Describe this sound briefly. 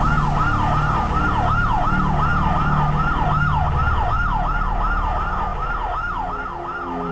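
A siren in fast yelp mode.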